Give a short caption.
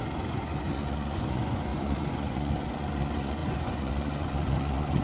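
Isuzu ELF freezer truck idling steadily: an even low engine hum with a faint steady whine above it.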